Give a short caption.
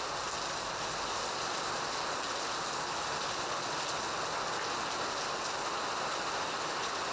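Rain falling steadily, an even hiss that hardly changes.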